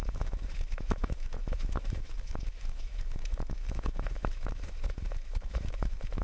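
City bicycle rattling along a rough concrete path, its wire front basket and frame clattering in quick irregular knocks. Wind rumbles on the microphone throughout.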